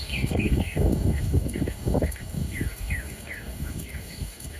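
An emu's low, irregular grunting, with small birds chirping and whistling high above it.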